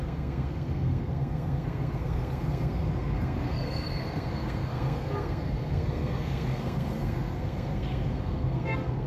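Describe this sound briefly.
Steady drone of a car's engine and road noise heard from inside the cabin while driving in city traffic, with a few brief car horn toots from surrounding traffic.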